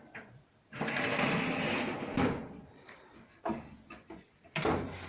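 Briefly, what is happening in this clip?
Metal baking tray and oven rack scraping and clanking as the tray is pushed into the oven in several shoves.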